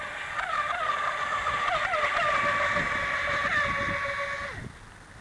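Brushless electric motor (about 3600 kV, on an 11.1 V lipo) of a Tear-Into RC jet boat running at speed with a steady high whine. The pitch dips briefly a few times as the throttle changes, then drops and cuts off about four and a half seconds in.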